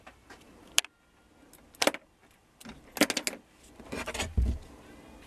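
Handling noise from a rewound electric motor's stator housing and its lead wires being moved on a workbench: a few separate clicks and rattles, then a short stretch of rustling and knocking ending in a dull thump about four and a half seconds in.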